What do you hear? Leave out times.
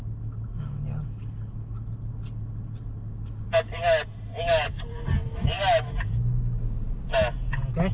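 Off-road SUV engine droning steadily, heard from inside the cabin while driving.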